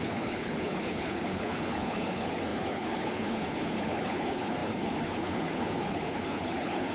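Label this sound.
freight train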